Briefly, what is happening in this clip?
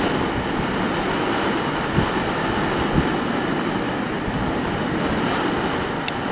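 Steady rush of wind buffeting the microphone on a moving motorcycle, with the motorcycle's engine and road noise running underneath.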